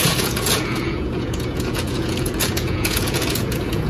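A plastic zip-top bag being handled and sealed around a ball of playdough: a few short crinkles and clicks, mostly in the first second, then only a low steady room hum.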